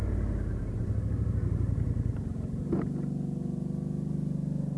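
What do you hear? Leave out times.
Polaris Sportsman XP 850 ATV engine slowing as the quad rolls to a stop.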